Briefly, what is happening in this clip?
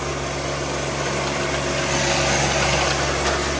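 John Deere sub-compact tractor's three-cylinder diesel engine running steadily while the loader works and the tractor drives.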